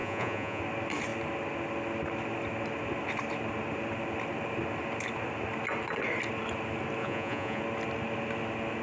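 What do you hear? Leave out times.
Close-up eating sounds of a person eating lomi noodles with a spoon and fork.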